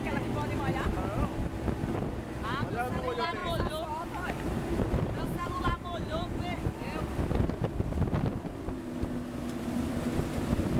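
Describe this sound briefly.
A motorboat's engine running at speed under heavy wind noise on the microphone, with water rushing past the hull.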